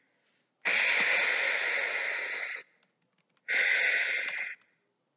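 A person's noisy breath rushing through fingers held over the nose and mouth, twice: a long breath of about two seconds, then a shorter one of about a second.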